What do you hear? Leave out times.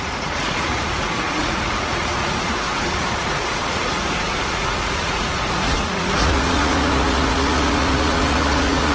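Allis-Chalmers 220 tractor's turbocharged six-cylinder diesel engine, just started, running at a rough low idle.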